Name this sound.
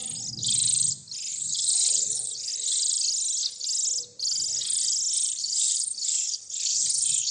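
nestling birds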